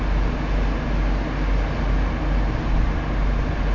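KiHa 40-series diesel railcar idling at a standstill: a steady low engine rumble.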